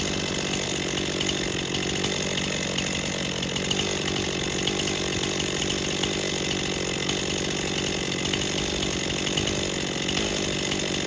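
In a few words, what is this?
chainsaw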